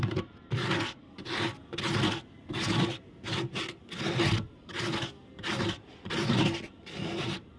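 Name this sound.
sandpaper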